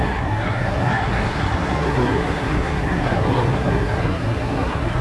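Motorcycle engines running at low speed in a slow line of bikes, a steady low rumble.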